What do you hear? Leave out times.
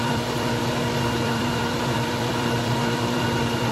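Countertop blender running steadily at high speed, blending a thick fruit smoothie: a constant motor hum and whir that does not change in pitch or level.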